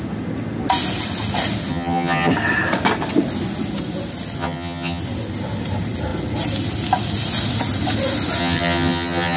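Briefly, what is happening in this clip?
Beef slices sizzling in hot oil in a frying pan, with scattered light clicks of chopsticks against the pan.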